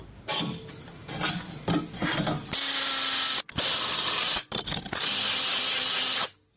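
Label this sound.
power tools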